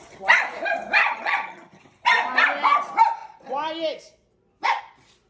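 Miniature schnauzers barking excitedly in quick runs of two or three sharp barks, followed by a rapid wavering run of higher calls about three seconds in. This is guard barking: the dogs are acting as watchdogs.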